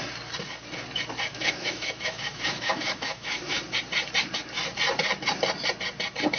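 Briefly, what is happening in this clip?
Small plastic spoon scraping and dabbing a gritty boric acid paste onto fine wire wool inside a plastic zip bag.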